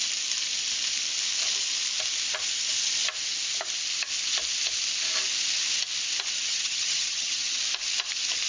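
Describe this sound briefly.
Sliced vegetables and sausage sizzling steadily in a frying pan on the stove.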